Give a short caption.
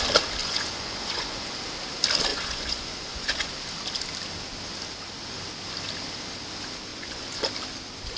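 Water splashing and sloshing in a plastic tub as a baby green monkey dabbles its hands in it, in irregular small splashes.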